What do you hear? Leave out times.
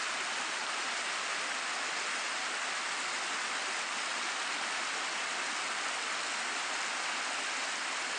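Small forest stream babbling steadily, an even rushing hiss.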